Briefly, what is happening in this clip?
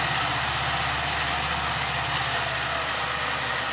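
Chopped banana flower frying in hot oil in a steel pot.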